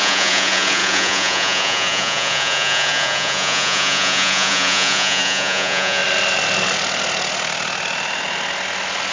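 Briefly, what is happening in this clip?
Radio-controlled scale UH-1 Huey helicopter flying low, its rotor and drive whine running steadily.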